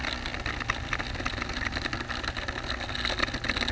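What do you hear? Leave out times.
OO gauge model train running with an onboard camera: a motor whirr and a rapid clicking rattle of wheels on track.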